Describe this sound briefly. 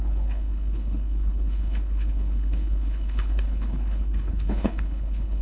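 Scattered light clicks and taps of hands working on an opened laptop's plastic chassis and small parts, over a steady low hum.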